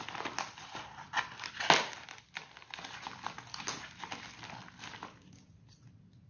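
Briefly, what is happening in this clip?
Black plastic courier mailer bag crinkling and tearing as it is cut with scissors and pulled open by hand. The crackles are irregular.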